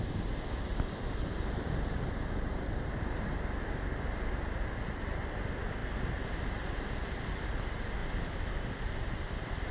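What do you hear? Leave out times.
Surf breaking and washing on a sandy beach, a steady rush of waves.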